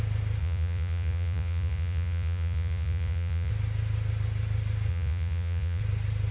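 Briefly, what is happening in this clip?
Toyota Tacoma pickup's exhaust idling, heard close at the tailpipe: a loud, steady low drone with a fast, even pulse, while the tailpipe shakes. The old welds where the tailpipe joins the muffler are cracking, and the exhaust leaks there.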